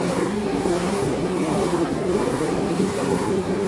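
Steady room hum, a low drone that does not change, with no speech.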